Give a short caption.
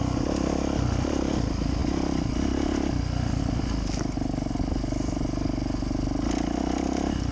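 Yamaha YZ450F's single-cylinder four-stroke engine running under changing throttle as the dirt bike is ridden along a trail; the engine note rises and falls.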